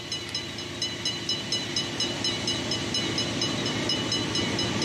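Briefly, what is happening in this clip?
A CSX freight diesel locomotive sounds its multi-note air horn as it approaches.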